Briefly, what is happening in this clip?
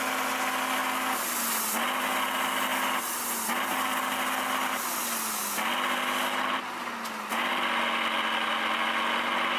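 Tatra 813 6x6 trial truck's diesel engine held at high revs under heavy load in deep mud. Its pitch repeatedly dips for a moment and climbs straight back as the throttle comes off and goes on again.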